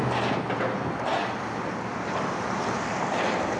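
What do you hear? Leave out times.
Freight train's covered hopper and tank cars rolling past, their wheels clacking over the rail joints in an irregular clickety-clack.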